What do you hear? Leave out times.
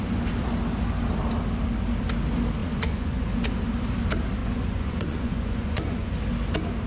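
A large knife being honed on a sharpening steel.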